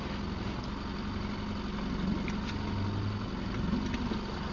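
Small boat's engine idling steadily with a low hum, and a few light knocks over it.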